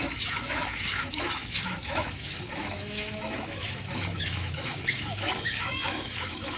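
Cow being milked by hand: milk squirting from the teats into a metal pail that already holds some milk, a quick run of short splashes with a frothy hiss.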